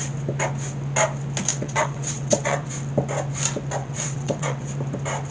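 Black Sharpie marker tapping out short dashes on paper: a quick, irregular run of brief faint scratches, two or three a second, over a faint steady hum.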